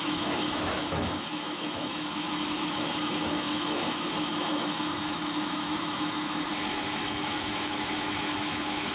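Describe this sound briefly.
Electric stand mixer running with its wire whisk beating warm chocolate pastry cream in a steel bowl.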